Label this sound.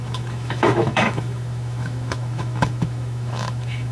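printer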